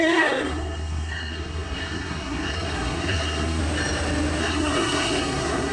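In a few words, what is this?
train horn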